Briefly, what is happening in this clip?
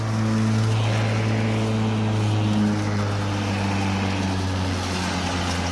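Makita 18V X2 (36V) brushless cordless lawn mower running and cutting tall grass.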